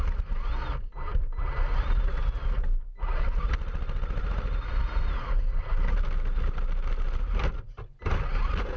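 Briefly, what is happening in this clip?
Onboard sound of an Axial SCX10 II RC crawler driving over rocks and dry grass: its electric motor and gears whine in stop-start bursts as the throttle comes on and off, with many knocks and thuds as the chassis bumps over the rubble.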